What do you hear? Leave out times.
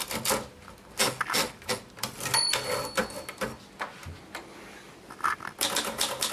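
Monpti portable typewriter being typed on: runs of sharp key and typebar strikes with short pauses between them. A short ring.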